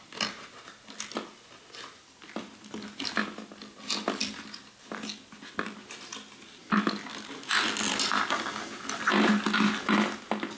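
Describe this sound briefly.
Hands handling wiring and plastic parts on a motorcycle's front fairing frame.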